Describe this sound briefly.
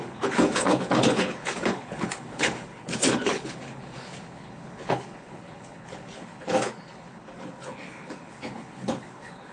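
Irregular clicks, knocks and rattles of hands working a small box mounted on a house wall.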